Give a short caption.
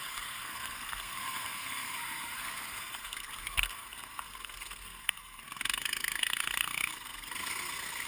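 Motocross bike engine running under hard throttle, heard muffled and hissy from a helmet camera, swelling and easing as the rider rides the track.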